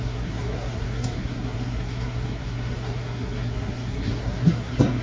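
A steady low mechanical hum in the room, with a few faint soft sounds near the end as fry bake is torn apart by hand.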